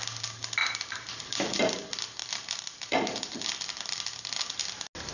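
Cumin seeds sizzling in hot oil in a frying pan: a crackle of small pops over a hiss. The popping is dense for about three seconds, then thins out, with a brief dropout about four and a half seconds in.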